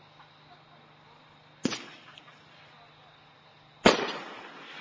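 Dominator "Braggin' Rights" aerial firework: a sharp bang about two seconds in, then a louder bang about four seconds in as a red shell bursts, trailing off.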